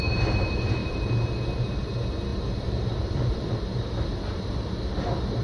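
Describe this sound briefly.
NS SGM Sprinter electric train running along the track, a steady low rumble heard in the driver's cab.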